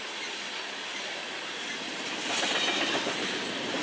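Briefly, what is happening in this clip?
Freight train of open-top coal hopper cars rolling past at trackside, a steady clatter of wheels on the rails that swells louder a few times.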